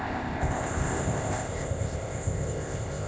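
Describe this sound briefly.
Passenger train running on the rails, with wheels rumbling and clattering as the coaches pass and draw away.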